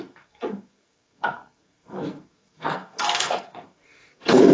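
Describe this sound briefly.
Honda CR125 two-stroke single being kicked over on its kickstarter without catching: four separate kicks with small clunks between.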